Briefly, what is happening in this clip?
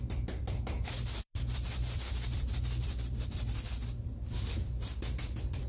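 Hand-twisted salt grinder grinding pink salt over raw steaks.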